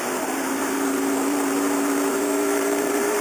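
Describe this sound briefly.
Motorboat underway: a steady engine drone over the rush of wind and water.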